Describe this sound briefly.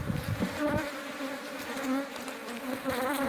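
Honeybee colony buzzing steadily over the frames of a hive that has been broken open and robbed of its honey.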